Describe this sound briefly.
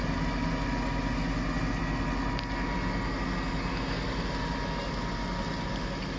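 Engine of a Vredo self-propelled digestate applicator running steadily under load as it spreads digestate through its wide boom, with a constant hum at several fixed pitches.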